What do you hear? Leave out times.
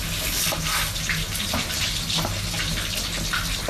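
Chef's knife slicing ginger root on a wooden cutting board: scattered single knocks of the blade on the board, over a steady sizzling hiss of fish frying in oil.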